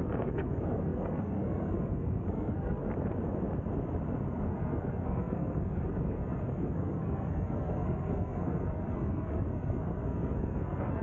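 Steady wind buffeting the microphone of a camera on a moving motor scooter, over the low rumble of the scooter and its tyres on the road.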